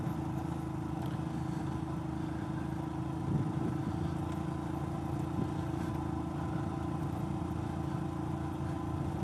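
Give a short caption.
Royal Enfield Himalayan's single-cylinder engine running steadily as the sidecar outfit rides along a rough gravel road, with tyre noise underneath.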